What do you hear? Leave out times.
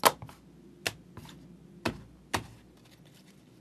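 Trading cards and their plastic holders and wrappers being handled on a table: scattered sharp clicks and light rustling, about a dozen separate clicks, over a faint low hum.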